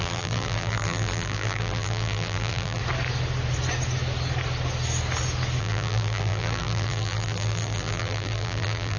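Rural outdoor ambience: a steady low rumble with a few faint clicks, and brief high chirps from small birds now and then.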